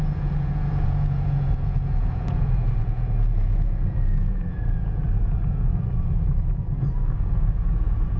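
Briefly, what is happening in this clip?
Engine of a moving road vehicle, its pitch falling and rising again several times with speed and gear changes, under a heavy low wind rumble on the microphone. A few brief knocks stand out along the way.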